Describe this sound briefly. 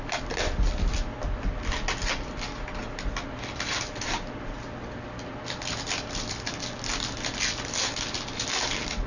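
Foil wrapper of a Topps Museum Collection baseball card pack being torn open and crinkled by hand.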